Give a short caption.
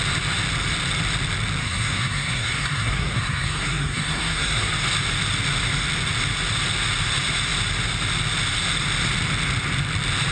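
Chopper-style motorcycle riding along at a steady speed: a loud, even rush of engine and wind noise that holds without change.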